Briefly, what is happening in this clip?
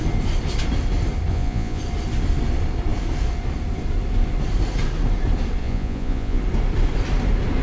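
Freight train container wagons rolling past, a steady low rumble with wheel clacks as the bogies cross rail joints.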